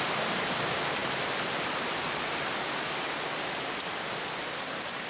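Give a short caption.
Hailstorm: hail and heavy rain pelting down in a dense, steady hiss.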